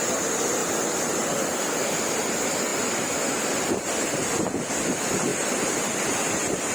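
Heavy floodwater rushing and churning, a steady noise of fast turbulent water from a swollen river in spate.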